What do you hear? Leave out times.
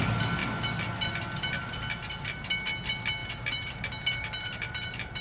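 Ferrovie del Sud Est ATR 220 diesel railcar passing over the level crossing.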